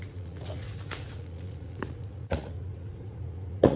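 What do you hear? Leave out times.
A product box being handled and opened: rustling and scraping of the packaging with scattered taps and clicks.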